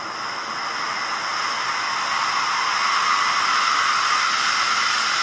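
Gaseous oxygen hissing steadily through a small PMMA hybrid rocket engine's fuel port and nozzle, growing gradually louder as the flow is brought up; the engine is not yet lit.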